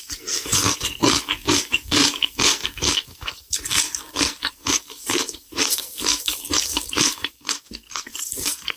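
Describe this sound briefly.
Close-miked wet chewing and crunching of spicy black bean instant noodles with kimchi, mouthful after mouthful in an irregular run of crackles.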